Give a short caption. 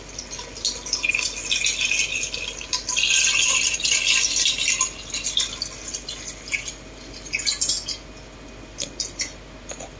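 Clear white liquor poured from a bottle into a glass bowl of chopped quinces and apples.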